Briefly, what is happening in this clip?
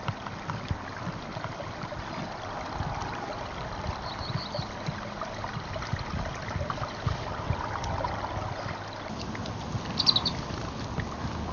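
Water lapping and trickling at a river's edge, with a few short bird chirps.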